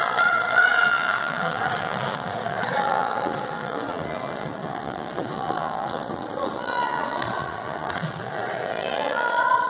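Basketball dribbled on a hardwood gym floor during live play, with sneakers squeaking and voices shouting, all echoing in the gym.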